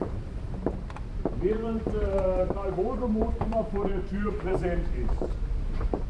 ARTO, Hamm, Germany - Rundgang durchs Lutherviertel (4)
We are joining here a guided tour through the city’s art and artists’ quartiers, the “Martin-Luther Viertel” in Hamm. Chairman Werner Reumke leads members of the area’s support associations (“Förderverein des Martin-Luther-Viertels”) through the neighborhood. Only two weeks to go till the big annual Arts-Festival “La Fete”…
Wir folgen hier einer ausserordentlichen Stadtführung durch das Martin-Luther-Viertel, das Kunst und Künstlerviertel der Stadt. Werner Reumke, Vorsitzender des Fördervereins begeht das Quatier zusammen mit Vereinsmitgliedern. Nur noch zwei Wochen bis zum grossen jährlichen Kunst- und Kulturfest “La Fete”…
recordings are archived at:
18 August 2014, 19:31